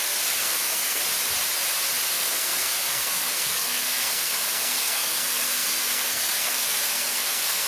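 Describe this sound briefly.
Waterfall plunging down a rock face into a pool: a steady, even hiss of falling water.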